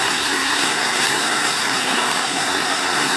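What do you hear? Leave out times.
Pulsed MIG (GMAW) welding arc on 1/8-inch aluminum, fed 3/64-inch 4043 wire through a push-pull gun under straight argon: a steady, loud buzzing hum of the pulsing arc as the bead is run along a lap joint.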